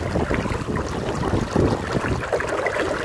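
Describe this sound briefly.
Steady rush of water along a sailboat's hull, with uneven low rumbles of wind on the microphone.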